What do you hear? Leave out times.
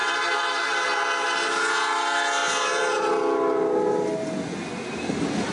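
Norfolk Southern diesel freight locomotive's air horn.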